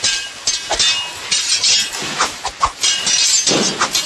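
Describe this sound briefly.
A rapid, irregular string of sharp clinks and knocks mixed with short swishes.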